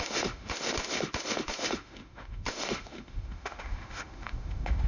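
Bushmaster MOE AR-15 in 5.56 firing a quick string of semi-automatic shots, about four a second for the first two seconds, then one last shot after a short pause. A few faint clicks follow.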